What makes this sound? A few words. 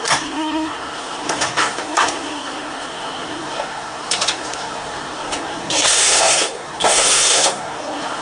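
welder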